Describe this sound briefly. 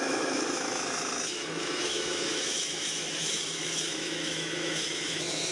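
Benchtop drill press running, its bit boring deeper into a purpleheart wood screwdriver handle: a steady motor hum under the noise of the bit cutting the wood.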